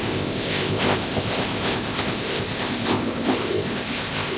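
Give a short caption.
Steady rush of wind on the microphone and water churning along the hull of a moving tour boat.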